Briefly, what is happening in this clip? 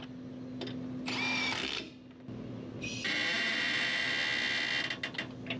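Cordless impact wrench on a travel trailer's wheel lug nuts during a tire change: short whirring spins that rise in pitch.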